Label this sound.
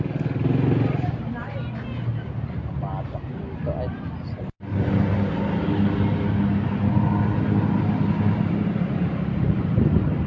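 traffic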